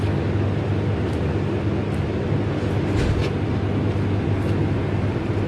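A steady low mechanical hum in the background, with a few faint, soft taps.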